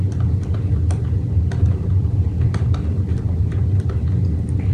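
Irregular light clicks, a few a second, like typing on a keyboard, over a steady low hum.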